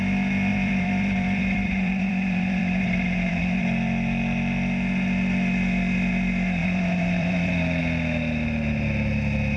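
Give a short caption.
Suzuki SV V-twin motorcycle engine heard from onboard, its pitch slowly falling and rising with the throttle through a series of bends.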